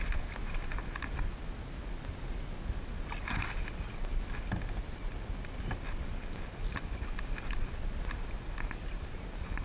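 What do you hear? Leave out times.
Knocks and splashing around a plastic kayak as a hooked bass is fought beside the boat.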